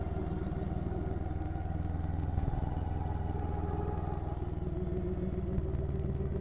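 Loud, steady low drone from the experimental soundtrack, engine-like, with a stack of held tones that glides up in pitch near the end.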